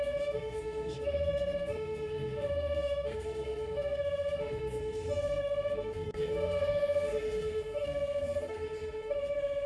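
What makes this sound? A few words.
siren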